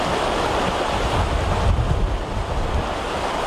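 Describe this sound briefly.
Storm wind and surf: a dense rush of wind and breaking water, with gusts buffeting the microphone in low rumbles.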